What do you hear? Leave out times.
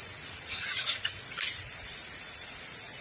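Steady, high-pitched chorus of insects such as crickets.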